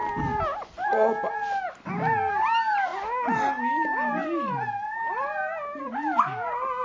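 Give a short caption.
Newborn puppies crying: several high-pitched squealing cries that rise and fall and overlap almost without pause.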